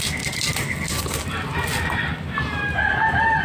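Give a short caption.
A rooster crowing.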